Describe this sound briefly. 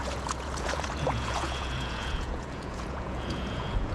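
Wind rumbling on the microphone over surf lapping around a wading angler.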